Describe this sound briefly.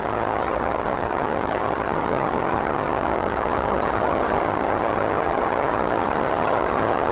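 Steady rush of a clear, shallow mountain river flowing over a stony bed, with faint high bird chirps now and then.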